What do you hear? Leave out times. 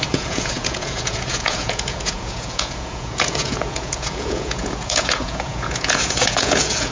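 Kami origami paper crinkling and crackling between the fingers as it is squash-folded and pinched into shape, a scatter of short, soft crackles.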